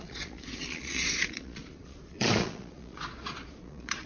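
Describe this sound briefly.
Small toy cars being handled: scattered light clicks, taps and rubbing.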